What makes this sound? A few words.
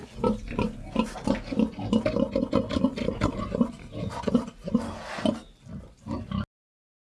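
pig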